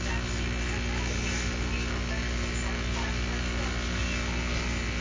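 Osner Yirga Classic espresso machine's pump humming steadily as it pulls an espresso shot through a bottomless portafilter.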